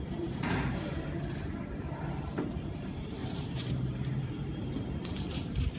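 Handling noise from a parked TVS Scooty as its mirror and handlebar are moved: one sharp click about half a second in, then a couple of faint knocks, over a low steady hum.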